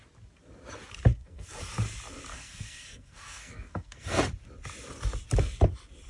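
Hands pressing and rubbing on the clear plastic lid of a stamping platform, with a few light knocks and stretches of rubbing hiss.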